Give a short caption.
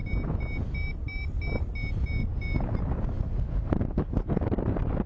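Strong wind buffeting the microphone in paraglider flight.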